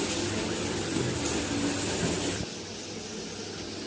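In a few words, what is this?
cat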